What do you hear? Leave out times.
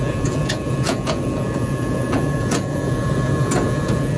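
Gas furnace running with its blower on: a steady low hum and rush of air with a faint steady high tone, running normally. About a dozen short sharp clicks are scattered through it.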